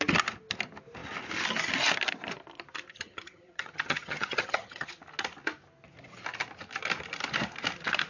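Irregular clicks and crackles of a plastic blister tray and cardboard box being handled as a vinyl Funko Pop figure is packed back into its box.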